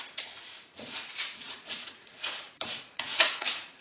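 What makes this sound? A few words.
modeling compound spreading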